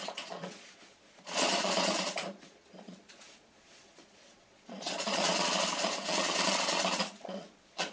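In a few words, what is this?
sewing machine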